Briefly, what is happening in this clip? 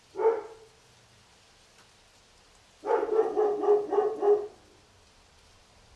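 Dog barking.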